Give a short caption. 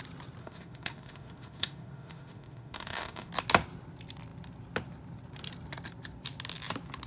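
Plastic toy packaging being torn open and crinkled by hand, in several short bursts.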